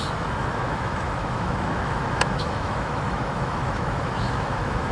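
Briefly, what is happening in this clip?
A CSX double-stack intermodal freight train rolling away along the track: a steady low rumble.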